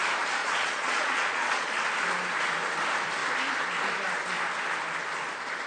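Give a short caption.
Audience applauding.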